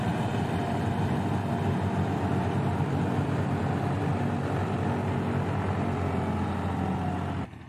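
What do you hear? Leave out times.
New Holland FX28 forage harvester running as it chops maize, a loud steady machine sound with a constant whine.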